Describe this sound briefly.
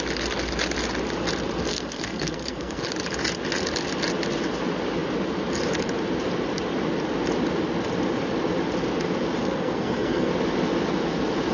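Close-up eating of cottage cheese: wet mouth clicks and crackles, over a steady low rumble.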